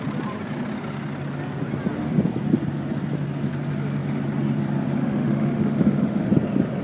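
Car engines idling with a steady low hum, with a few short louder blips, and people talking in the background.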